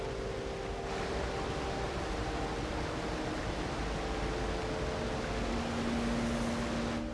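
Steady rush of a wall of falling water, starting about half a second in and cutting off shortly before the end, over a soft bed of long held ambient notes.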